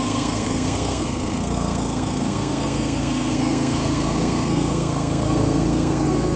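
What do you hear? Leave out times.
Small engine running hard and continuously, its pitch wavering up and down as the off-road machine is driven through wet mud.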